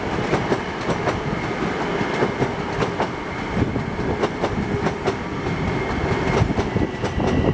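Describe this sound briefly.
Long Island Rail Road electric multiple-unit trains passing close by, wheels clattering over the rail joints.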